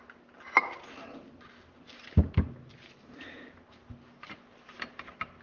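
Parts of a snowmobile primary drive clutch being handled and fitted back together: scattered clicks and knocks, with two louder knocks about two and a half seconds in and a run of light ticks near the end.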